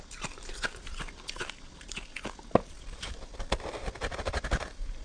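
Ice crunching as a thick frozen ice slab is bitten and chewed: a run of sharp cracks and crackles, densest about three and a half to four and a half seconds in.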